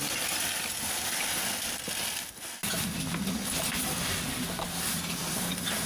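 Rustling, scraping and small knocks of a caver's oversuit and gear against rock as he climbs down into a narrow pothole entrance, over a steady hiss. The sound breaks off briefly about two and a half seconds in, and a low hum comes in after it.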